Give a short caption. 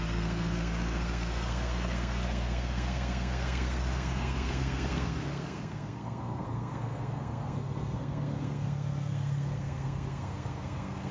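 Diesel engine of a heavily loaded Isuzu Elf light truck running steadily as it pulls up a hill.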